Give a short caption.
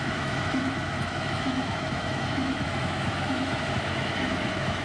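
Diesel engines of two-wheel power tillers and a Kubota combine harvester running steadily.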